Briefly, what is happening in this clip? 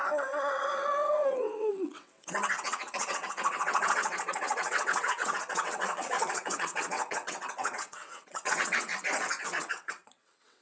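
A man imitating cats with his voice.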